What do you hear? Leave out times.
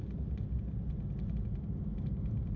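Motor vehicle driving on a mountain road: a steady engine hum over a low road rumble, with scattered light rattles.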